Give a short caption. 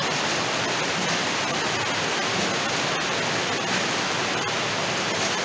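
Heavy rain falling steadily, an even dense hiss.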